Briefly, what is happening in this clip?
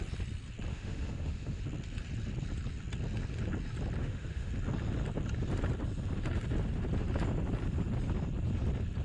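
Wind rushing over the microphone and the rattle of a mountain bike being ridden over rough ground.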